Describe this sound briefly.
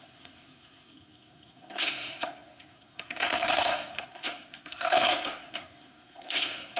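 Summira 7 mechanical adding machine being worked by hand: digit slides pulled down by finger in four short bursts of rapid ratcheting clicks as the register wheels turn and carry over.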